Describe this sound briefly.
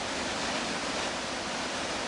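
White water of a rocky river rushing over rapids and small waterfalls, a steady even noise.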